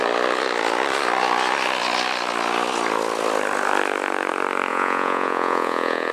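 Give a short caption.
A-class flash steam tethered model hydroplane running at speed on its tether line.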